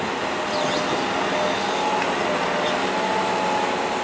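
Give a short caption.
Timber truck's loader crane at work: the engine driving the crane's hydraulics gives a steady whining drone whose pitch drifts a little as the crane moves. Now and then there is a sharp knock of logs striking the trailer's bunks and stakes.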